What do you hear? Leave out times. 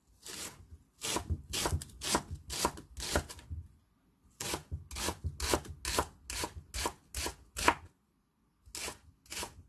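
Chef's knife slicing the white part of a Korean leek into rounds against a wooden cutting board.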